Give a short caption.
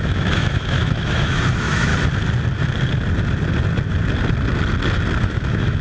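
Loud, steady rush of freefall wind over a skydiver's body-worn camera microphone.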